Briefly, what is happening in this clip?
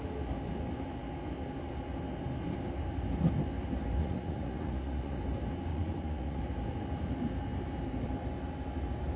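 Vitória a Minas passenger train running along the track: a steady low rumble with a constant whine, and a few louder knocks along the way.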